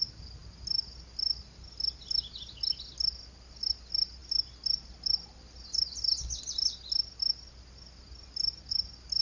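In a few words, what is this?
cricket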